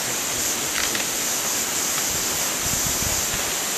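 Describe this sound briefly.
Steady outdoor background.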